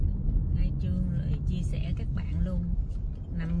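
Steady low road-and-engine rumble inside a moving car's cabin, with a voice talking over it.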